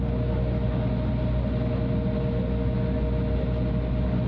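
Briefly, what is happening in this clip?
Cabin noise of an Embraer 175 taxiing: its GE CF34-8E turbofans running at low taxi thrust, a steady hum with two constant tones over a low rumble, heard from inside the passenger cabin.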